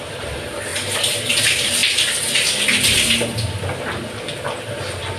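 Water running from a tap into a sink while something is rinsed, heavier for a couple of seconds from about half a second in, then lighter.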